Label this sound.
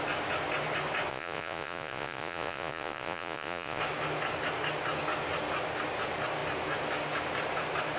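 dog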